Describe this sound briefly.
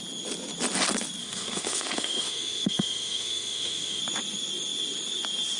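Forest insect chorus.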